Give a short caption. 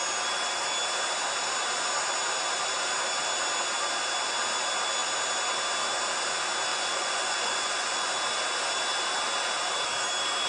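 Handheld electric air pump running steadily with a high motor whine, blowing air through the valve into a vinyl inflatable chair.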